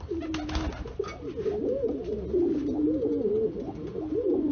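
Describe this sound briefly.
Pouter pigeons cooing: a low, wavering, warbling coo that goes on almost without a break.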